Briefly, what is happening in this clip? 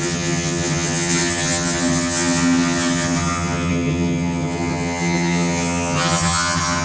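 GT Masters GT3 race cars running at speed down the main straight, their engines at high revs. The engine note sinks slowly as the cars pull away.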